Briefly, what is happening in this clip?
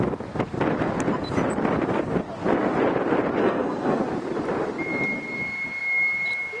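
Steam locomotive 241P17, a 4-8-2 Mountain, working under steam with a loud, dense exhaust beat.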